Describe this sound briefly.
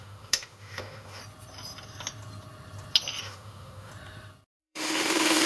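A few light metallic clicks and taps at the lathe. After a short break, a milling machine runs steadily with a constant hum.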